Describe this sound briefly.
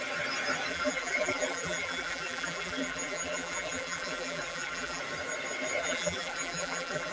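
Craft heat gun blowing steadily, a rush of air with a thin whine on top, drying wet modeling paste on a board.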